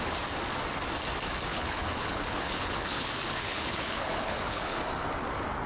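A cup of water poured into a hot clay pot of toasted rice, giving a steady hissing rush. The high part of the hiss falls away near the end.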